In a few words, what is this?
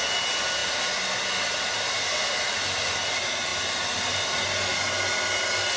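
hair dryer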